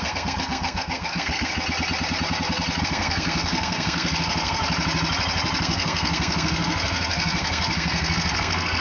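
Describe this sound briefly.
Small single-cylinder Ratna diesel engine in a roundtank-style motorcycle, running steadily with a fast, even chugging beat.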